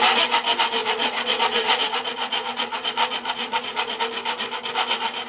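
Hand file scraping a steel whirligig rod in rapid, even short strokes, taking the copper-coloured paint coating off down to bare metal before welding.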